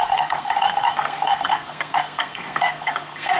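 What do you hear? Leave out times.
Mechanical pendulum clock movement ticking on a test stand, its escapement giving a quick run of sharp metallic ticks as the pendulum swings. The movement is being set in beat.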